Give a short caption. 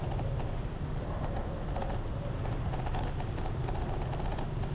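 Steady road traffic noise: vehicle engines and tyres running continuously, with no breaks.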